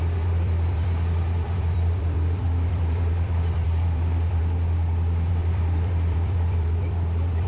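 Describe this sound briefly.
Tour boat's engine running steadily at cruising speed, a deep even drone with a low hum, over the rush of the churned wake water.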